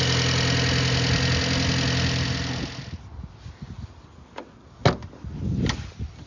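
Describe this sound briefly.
Subaru Sambar's Clover 4 four-cylinder engine idling steadily.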